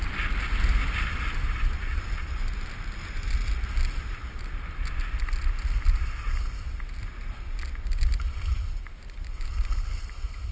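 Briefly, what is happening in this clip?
Wind rumbling and buffeting on an action camera's microphone over the hiss of skis sliding on groomed snow during a downhill run.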